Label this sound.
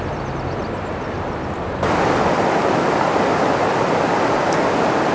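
river ambience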